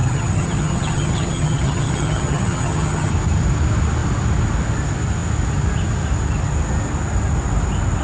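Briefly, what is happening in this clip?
Evening outdoor ambience: a steady low rumble under a constant high-pitched insect drone.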